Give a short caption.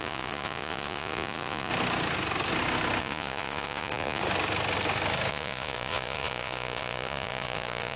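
Mitsubishi Shogun (Pajero) 4x4 creeping slowly over a rough gravel track, its engine running low and steady with tyre and gravel noise.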